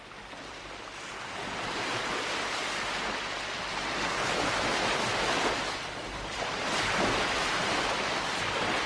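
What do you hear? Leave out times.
Ocean surf washing up a sandy beach, fading in from quiet and swelling with the waves.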